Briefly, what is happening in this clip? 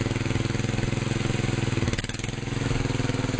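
Engine of a 1968 Sears 10 XL garden tractor running as it is driven, the engine speed rising and falling a few times.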